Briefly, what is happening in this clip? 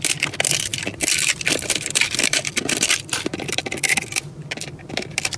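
Pliers pulling and snapping 3D-printed PETG support material off a print: an irregular run of plastic crackles, snaps and scrapes with short pauses between.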